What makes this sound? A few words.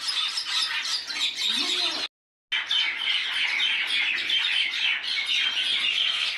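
bird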